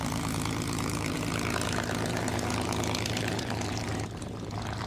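P-51D Mustang's Packard Merlin V-12 engine running steadily at low taxi power, propeller turning, as the fighter taxis past and away. The sound drops off somewhat about four seconds in.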